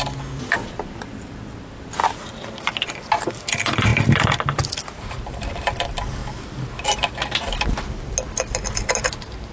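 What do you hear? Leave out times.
Scattered clicks, ticks and light metal clatter of parts and hand tools being handled and fitted during reassembly, with a couple of short scraping, rustling passages.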